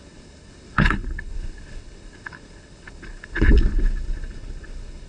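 Two sudden knocks with rustling, close to the GoPro and about two and a half seconds apart, each dying away within half a second. A few faint clicks fall between them.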